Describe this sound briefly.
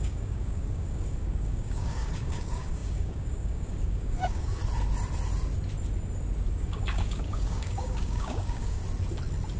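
Water dribbling and splashing as a hooked mangrove snake is hauled up to a wooden boat on a fishing line, with scattered small clicks from rod and reel handling over a steady low rumble and a steady high whine.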